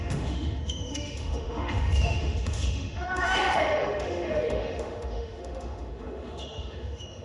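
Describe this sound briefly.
Dodgeball play on a wooden gym floor: the ball smacking against players and bouncing off the boards several times, mixed with players' voices calling out, all echoing in the large hall.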